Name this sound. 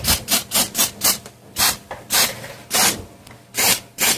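aerosol spray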